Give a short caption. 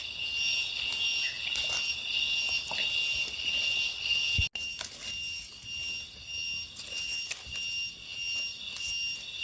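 Insects in the forest droning in steady high-pitched tones, with occasional light knocks and rustles from someone moving through leaf litter.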